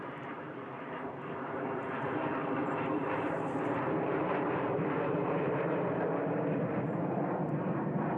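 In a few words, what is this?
aircraft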